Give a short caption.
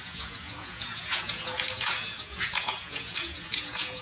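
Forest ambience: a steady high-pitched insect drone.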